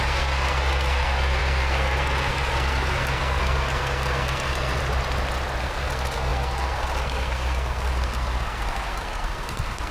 hedgerow, prule, ljubljana - rain on april leaves
Ljubljana, Slovenia